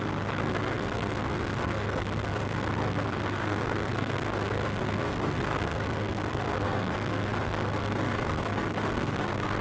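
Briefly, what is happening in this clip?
Helicopter in flight heard from inside the cockpit: a loud, steady drone of engine and rotor, with a thin steady high whine above it.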